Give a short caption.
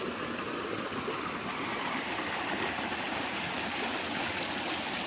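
Shallow woodland stream running over rocks, a steady rush of water.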